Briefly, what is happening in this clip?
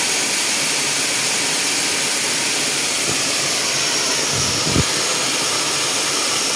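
Waterfall: a steady, even rush of falling water, heard as a constant hiss.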